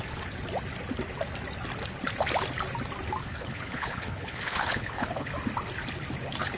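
Pond water trickling and lapping, with a few light splashes about two and four and a half seconds in as a plastic scoop is dipped in the surface.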